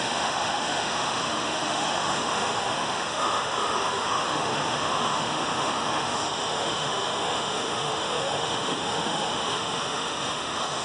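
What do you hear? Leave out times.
A small motor or engine running steadily, a continuous mechanical drone with hiss that does not change through the whole stretch.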